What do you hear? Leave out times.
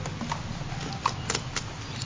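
Mussel shells clicking and clacking against each other and on a metal colander as they are picked over by hand.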